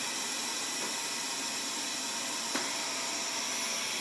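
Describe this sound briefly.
Shark Navigator upright vacuum cleaner's motor switched on, starting abruptly and running steadily with a high whine.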